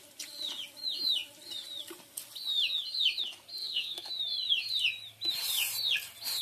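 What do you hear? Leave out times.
Chicks peeping.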